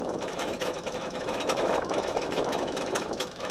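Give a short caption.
Steel Eel roller coaster train climbing its chain lift hill: the lift chain clatters steadily under a rapid, irregular clicking of the anti-rollback ratchet.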